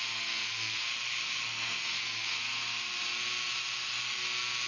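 Corded handheld electric power saw running at a steady speed as it cuts into a dead tree branch: an even motor hum with a hiss above it.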